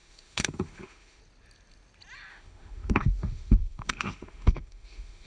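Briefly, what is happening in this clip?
Stand-up paddle splashing and slapping the water, with water sloshing around paddleboards: a run of sudden splashes and knocks over a low rumble.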